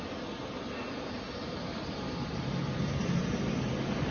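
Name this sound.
robot arm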